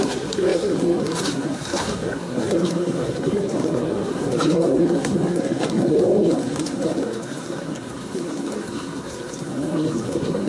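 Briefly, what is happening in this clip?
Spring water pouring steadily from a pipe and splashing onto the ground, with a number of short sharp clicks and taps over it.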